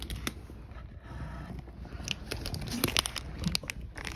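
Plastic cat-treat stick pouch crinkling as it is handled and torn open, a few isolated crackles at first, then a dense run of sharp crackles in the second half.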